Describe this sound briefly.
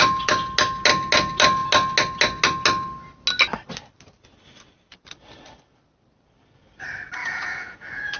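Hammer striking a blunt steel chisel to knock up the locking tab washer on a Land Rover Defender's front stub axle nut. There are sharp, ringing metal-on-metal blows: a few spaced strikes.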